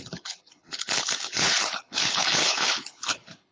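Foil wrapper of a trading-card pack being torn open and crinkled by hand. It is loudest in two long stretches between about one and three seconds in, then a few short rustles.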